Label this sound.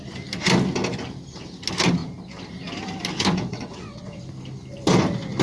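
fuse switch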